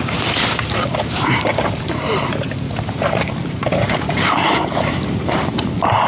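Live eels being handled by hand in a bowl: a few short, wet, noisy rustles as they are gripped and pulled.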